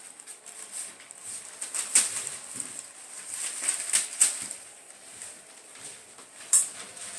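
Newspaper rustling and crackling under a puppy scrambling about on it and pushing a plush toy across it, with a few sharper crackles about two, four and six and a half seconds in.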